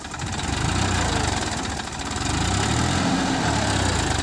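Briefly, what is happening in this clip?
Massey Ferguson 241 DI tractor's three-cylinder diesel engine running under heavy load as the tractor churns forward through deep mud, stuck in a flooded paddy channel.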